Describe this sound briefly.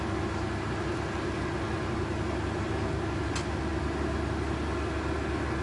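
Heavy diesel engines of a Dynapac asphalt paver and a tipper lorry running in a steady low drone while the lorry's raised body tips asphalt into the paver's hopper.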